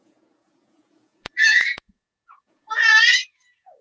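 A cat meowing twice, two short high-pitched calls about a second apart, the first just after a faint click.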